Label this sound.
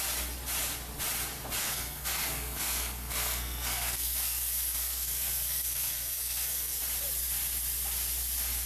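steam locomotive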